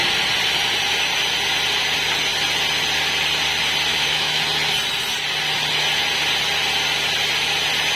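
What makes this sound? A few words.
table saw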